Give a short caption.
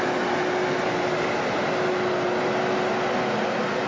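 Heavy-haulage trucks' diesel engines running under load as they pull oversize loads past, with tyre and road noise.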